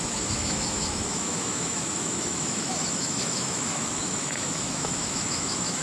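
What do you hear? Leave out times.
Crickets chirping: a steady high-pitched trill with repeated short trains of fast chirps.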